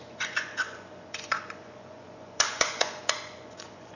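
A steel spoon tapping and cracking eggshells over a ceramic bowl: a string of short, sharp clicks, the loudest cluster of taps about two and a half to three and a half seconds in.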